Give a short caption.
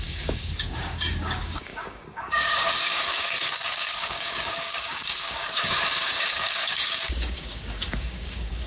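Potato patties with pork stuffing frying in hot oil in a pan, sizzling.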